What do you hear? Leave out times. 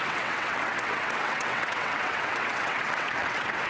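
Audience applauding steadily: dense, even hand-clapping that holds at one level throughout.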